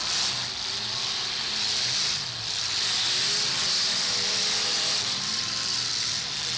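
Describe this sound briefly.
Several V8 demolition-derby cars revving hard at once, their engine notes rising and falling in pitch again and again as the drivers push and ram.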